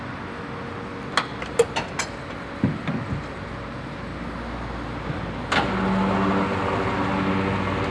Huldange, Luxemburg - Huldange, gas station
An einer Tankstelle nahe der belgisch, deutschen Grenze.Der Klang des öffnen des Tankverschlusses, das Befüllen mit Benzin und das Geräusch der Tanksäule
At a gas station near the belgium and german border. The sound of opening the tank and filling it with gasoline. Parallel the sound of the gasoline pump.